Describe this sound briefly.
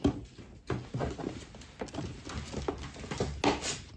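Sounds from a Pomeranian dog, with a scattered run of sharp plastic knocks and clicks as the wheels of a child's ride-on toy car are handled and pushed into place.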